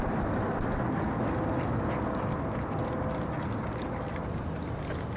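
A liquid marinade being pressed through a fine-mesh strainer with a gloved hand: wet squishing and liquid dripping into a glass bowl, with a couple of light clicks in the first second.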